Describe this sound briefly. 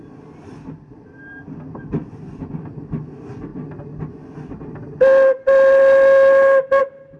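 1910 Minneapolis 22 hp steam traction engine running with a low clatter and a few sharp knocks.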